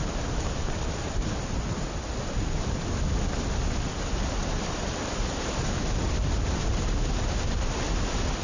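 Steady rushing of water along the hull of a heeled sailboat moving fast, mixed with wind noise.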